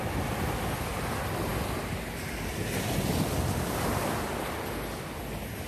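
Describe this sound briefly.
Small surf breaking and washing up a sandy beach, with wind buffeting the microphone.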